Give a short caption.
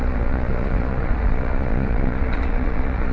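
A ship's machinery running: a steady rumble with a constant hum.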